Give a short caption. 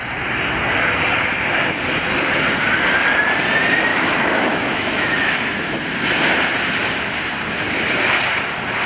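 Jet engines of a Boeing 767 on its landing rollout just after touchdown.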